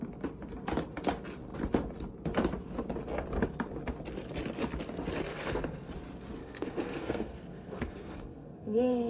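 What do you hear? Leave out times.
Takeout bag and paper wrapping rustling and crinkling as a salad container and a drink can are unpacked, with irregular light clicks and knocks from handling the plastic container and can.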